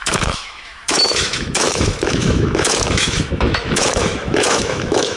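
Rapid string of pistol shots from an STI 2011 Edge in .40 S&W, fired at a match pace. Two quick shots come early, then a short lull, then a fast run of shots about two a second from about a second in.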